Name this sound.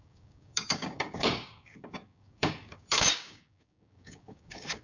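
pliers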